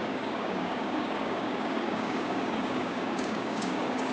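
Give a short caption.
Steady rushing noise with a faint low hum, like a fan or air conditioner, with a few faint light clicks.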